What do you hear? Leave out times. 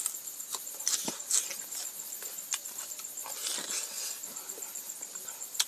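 Close-up eating sounds: chewing, lip smacks and wet clicks, scattered and irregular, from someone eating with their fingers. Under them runs a steady high-pitched insect drone.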